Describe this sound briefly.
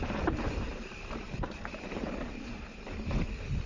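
Mountain bike descending a dirt singletrack: wind buffeting the microphone, tyres running over dirt and the bike rattling and knocking over bumps and roots.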